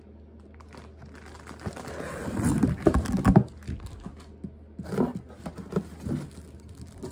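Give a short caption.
Cardboard box being torn open and pulled apart by hand.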